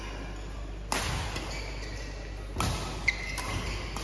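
Badminton rackets striking the shuttlecock during a doubles rally: several sharp hits a second or two apart, over a steady low hum.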